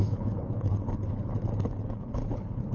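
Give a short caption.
Steady low rumble of wind on the microphone and road noise while riding along a road, with scattered brief clicks and rattles.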